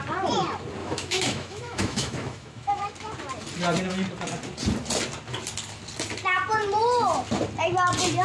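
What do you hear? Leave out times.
Young children's voices chattering and calling out while playing, with a few sharp clicks in between.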